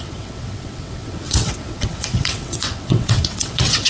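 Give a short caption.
Craft scissors cutting paper or card: faint, irregular snips, some in short runs, with pauses between.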